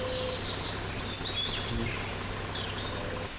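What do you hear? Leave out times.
Wild birds chirping and trilling, many short calls one after another, over a steady high-pitched hum and low background noise.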